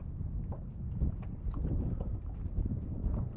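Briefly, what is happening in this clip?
Wind buffeting the microphone, a steady low rumble, with light irregular ticks and small splashes over it.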